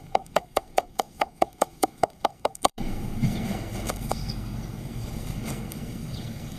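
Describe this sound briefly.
Kitchen knife chopping green herbs on a wooden chopping block.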